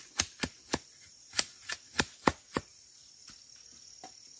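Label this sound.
wood chopping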